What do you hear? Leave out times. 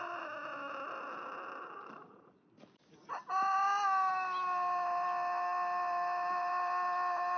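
Bosnian Longcrower rooster crowing.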